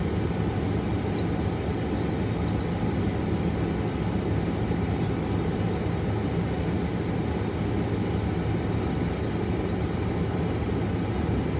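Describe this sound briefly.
Steady low rumble of a freight train of autorack cars rolling past, unbroken and even in level, with faint high chirps now and then.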